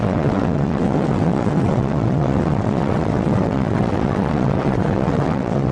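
Steady low rumble of a car driving, with road noise and wind buffeting the microphone.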